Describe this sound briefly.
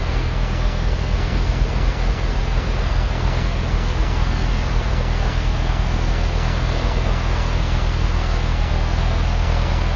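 A 4x4's engine running steadily while the vehicle ploughs through deep floodwater, its bow wave rushing and splashing.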